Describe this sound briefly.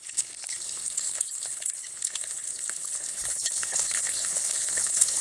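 Food frying and sizzling in hot oil.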